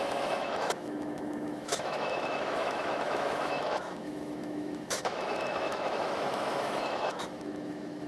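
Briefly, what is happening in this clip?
Metal lathe running, its four-jaw chuck spinning as the tool turns metal stock. The steady machine noise shifts a few times.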